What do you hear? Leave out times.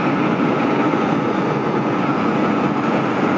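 Yamaha MT-15's 155 cc single-cylinder engine running steadily at highway cruising speed, about 120 km/h, mixed with the rush of wind over the microphone: an even, unbroken drone.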